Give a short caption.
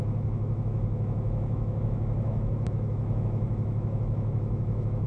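Steady low drone of a semi truck's engine and road noise heard inside the cab at highway speed.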